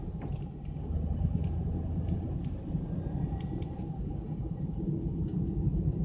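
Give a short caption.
Car engine and road noise heard from inside the cabin.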